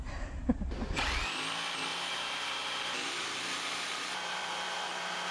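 Milwaukee FUEL cordless jigsaw cutting through a wooden countertop. About a second in, its motor whine rises as it comes up to speed, then it runs steadily through the cut.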